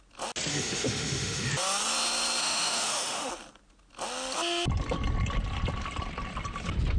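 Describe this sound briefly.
Power drill boring into a green coconut.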